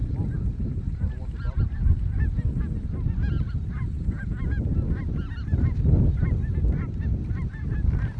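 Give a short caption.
A large flock of snow geese calling, a dense, overlapping chorus of high, yelping honks. A strong, uneven low rumble of wind on the microphone lies under the calls.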